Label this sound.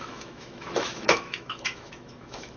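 footsteps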